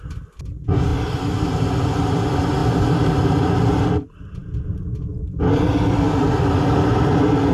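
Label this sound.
firewood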